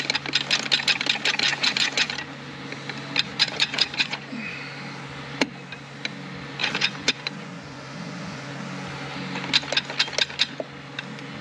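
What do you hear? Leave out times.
Metal clicking and rattling in bursts as a drum and its shaft are wiggled and turned by hand inside a Ford 10R80 ten-speed automatic transmission case, working the splines and clutch plates into line so the drum will drop down. A steady low mechanical hum runs underneath.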